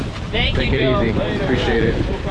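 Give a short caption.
Wind buffeting the microphone on an open boat at sea, a steady low rumble, with the run of boat engines and water around the hulls underneath.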